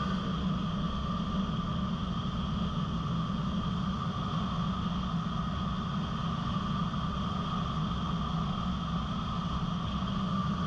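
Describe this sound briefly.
Dirt bike engine running steadily while riding at a constant speed.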